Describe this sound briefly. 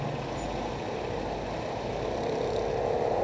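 A pack of 125cc dirt kart engines approaching.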